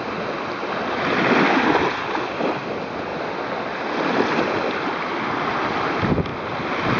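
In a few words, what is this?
waves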